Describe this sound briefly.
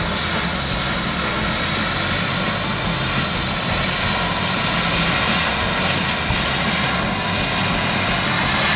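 Oxy-acetylene cutting torch bevel-cutting steel plate: the oxygen jet blows molten metal out of the kerf with a steady ripping rush, the sound of a good, even cut.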